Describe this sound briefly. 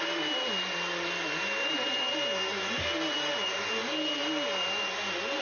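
Upright vacuum cleaner running with a steady high whine over a mattress top, its lower sound swelling and easing in a regular rhythm as it is pushed back and forth.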